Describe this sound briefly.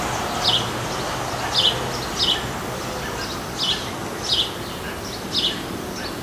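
Bird chirping.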